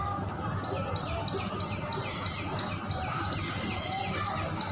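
Small birds chirping: a quick run of short, high, falling notes, a few each second, starting about a second in, over a low steady background hiss.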